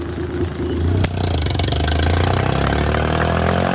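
A motor vehicle's engine running, then speeding up with its pitch rising steadily from about a second in. A single sharp knock comes just as the rise begins.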